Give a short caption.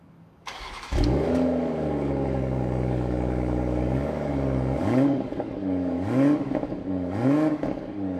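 Toyota GR Supra engine started close to its exhaust tailpipes.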